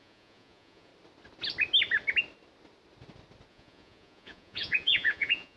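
A bulbul singing two short, bubbly phrases of quick whistled notes, about three seconds apart.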